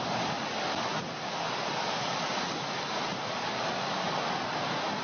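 Heavy surf on a rough sea: large waves breaking and churning into whitewater, a steady rushing wash of water.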